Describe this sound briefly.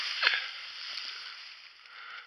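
Dry ferns and brush rustling and swishing as a person pushes through them, fronds brushing close past the microphone.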